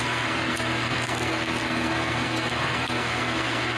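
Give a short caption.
Steady mechanical hum, with scattered light clicks and taps of eating by hand and with a spoon from a plate of rice.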